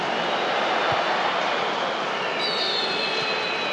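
Steady noise of a large stadium crowd at a football match, heard through the TV broadcast sound; high whistling tones rise over it in the last second and a half.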